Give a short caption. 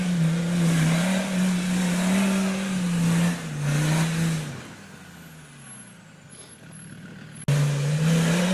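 Off-road Land Rover 4x4 engines held at high revs under hard load, in several cuts.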